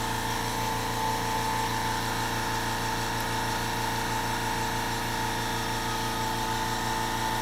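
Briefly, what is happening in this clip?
Makita MAC210Q quiet-series 2-gallon air compressor running steadily as it fills its tank: a low, even hum with several steady tones, like an old refrigerator.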